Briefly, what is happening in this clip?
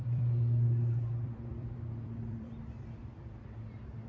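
A steady low hum runs throughout.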